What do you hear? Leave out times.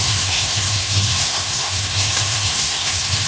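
Food sizzling steadily as it fries in a pan, an even hiss with a steady low hum underneath and a few faint utensil ticks.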